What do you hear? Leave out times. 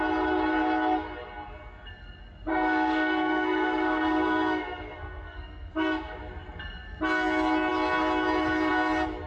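Diesel locomotive horn on a CSX EMD Geep blowing the grade-crossing signal: two long blasts, one short, and a final long blast, each a chord of several pitched tones. Wind rumbles on the microphone underneath.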